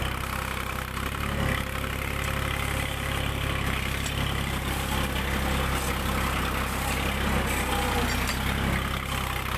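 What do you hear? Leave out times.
Tractor engine running steadily under load, pulling a tine cultivator through the soil, heard from close on board.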